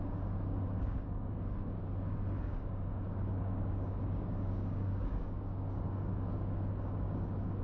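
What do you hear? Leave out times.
Mazda MX-5 Miata (NA8C) 1.8-litre four-cylinder engine running at a steady cruise, with tyre and road noise heard from inside the car. It holds a constant pitch with no revving or gear changes, and a few faint ticks come through now and then.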